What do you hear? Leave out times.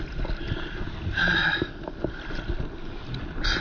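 Stand-up paddleboard being paddled through seawater.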